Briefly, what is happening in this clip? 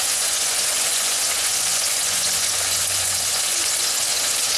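Peppers, tomatoes and sausage sizzling in a wok, with a steady frying hiss, while a metal spatula scrapes and clicks against the pan as they are stirred.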